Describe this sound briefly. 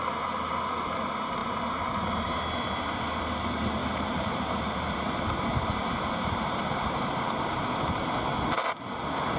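Steady hiss of static from an in-car President Lincoln ham radio transceiver.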